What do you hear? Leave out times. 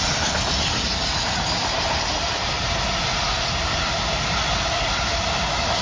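Container freight train passing close by: a steady loud rumble and rattle of the wagons rolling over the track.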